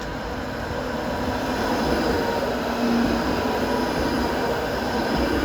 Sound effects > Vehicles
tram-samsung-10
Recording of a tram (Skoda ForCity Smart Artic X34) near a roundabout in Hervanta, Tampere, Finland. Recorded with a Samsung Galaxy S21.
outside, tram, tramway, vehicle